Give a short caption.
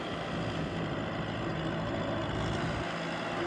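Farm tractor's diesel engine running under load, hauling a trailer through deep mud.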